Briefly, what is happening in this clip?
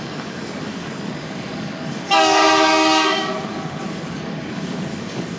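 Diesel freight locomotives, an EMD SD70MAC and a GE ET44C4, growing louder as they pull past, with a steady engine tone that drops in pitch as they go by. Empty coal hopper cars roll past after them.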